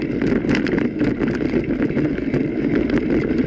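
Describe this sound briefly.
A mountain bike being ridden over rough ground: a steady rumble of wind on the microphone and tyres on the trail, with constant small rattles and clicks from the bike.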